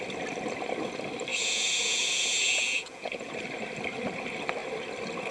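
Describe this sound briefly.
Scuba diver breathing through a regulator, recorded underwater.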